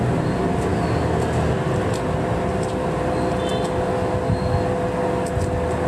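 A steady machine hum with a constant pitched tone, like a running fan or motor, and scattered light clicks and taps of utensils working in a ceramic bowl.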